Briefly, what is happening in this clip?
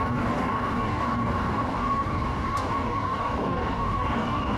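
Tsukuba Express TX-2000 series electric train running on the line, heard from the cab: a steady rumble of the train under way.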